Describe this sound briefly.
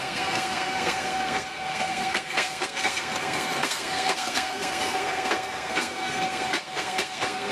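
Passenger train coaches passing at close range, the wheels clattering and knocking over the rail joints. A steady high warning tone from the level crossing sounds all the while.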